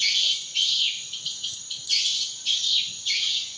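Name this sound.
insects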